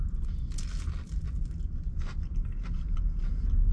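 Biting into a vegetable spring roll and chewing it, the pastry crunching in a run of short crackly crunches, over a low steady rumble that swells near the end.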